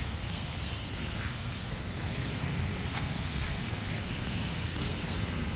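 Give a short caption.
Steady, high-pitched insect chorus of crickets, with a few faint sharp pops scattered through it.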